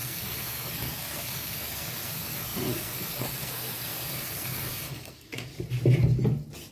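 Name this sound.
water tap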